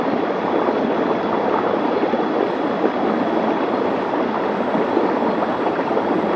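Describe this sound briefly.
Shallow stream running steadily over a rock bed, gurgling through small pools and cascades.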